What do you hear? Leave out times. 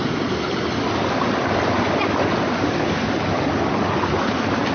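Steady rush of a creek's flowing water.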